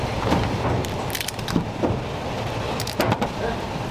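Lobster shell cracking and crunching under a kitchen knife blade on a plastic cutting board: a string of short, sharp cracks.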